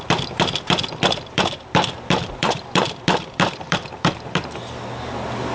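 Rapid, evenly spaced sharp knocking, about three strikes a second, that stops about four and a half seconds in.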